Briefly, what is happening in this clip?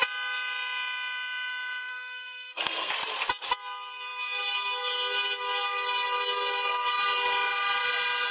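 Two-tone car horn of a Volkswagen Passat estate: a few short toots.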